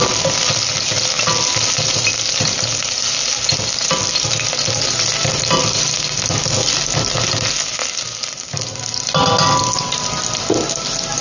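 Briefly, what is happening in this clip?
Minced garlic sizzling in hot oil in a stainless steel pot, stirred with a spatula that knocks and scrapes against the pot now and then.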